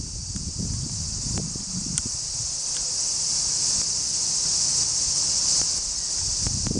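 Cicadas singing in a steady, dense high-pitched chorus. Under it is a low rumble that comes and goes, heaviest near the end.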